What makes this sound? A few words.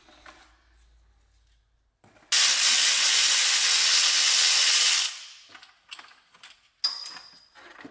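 power ratchet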